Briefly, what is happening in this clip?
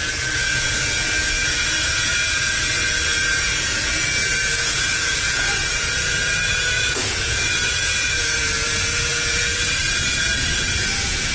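Small electric motors of a WLtoys V911 fixed-pitch RC helicopter whining steadily, with the hum of its spinning rotor.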